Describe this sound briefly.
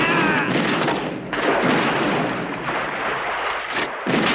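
Action-film fight soundtrack: gunshots and blows over a dense, loud din.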